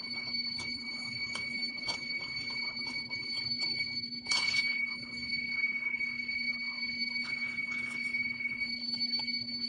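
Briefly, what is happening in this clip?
A Fire-Lite MS-9200 fire alarm system in alarm, its piezo sounder giving a continuous steady high-pitched tone after a heat detector was tripped. A steady low hum runs beneath it, with a few handling knocks and clicks.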